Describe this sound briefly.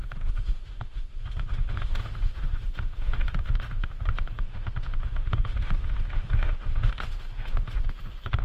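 Santa Cruz Nomad full-suspension mountain bike descending rough dirt singletrack at speed: wind rumble on the helmet-mounted camera's microphone, with tyres on loose dirt and a steady clatter of knocks and rattles as the bike hits bumps.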